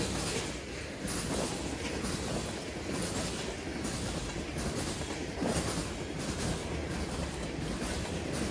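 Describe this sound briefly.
Freight train cars rolling past: a steady rumble of steel wheels on rail with a regular clickety-clack as the wheels cross rail joints.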